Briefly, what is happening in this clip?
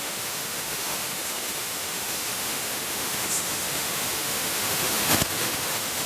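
Steady, loud hiss of background noise.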